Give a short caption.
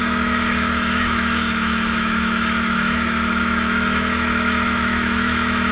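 ATV engine running at a steady cruising speed, an even drone that hardly changes pitch. A few sharp clicks now and then stand out above it.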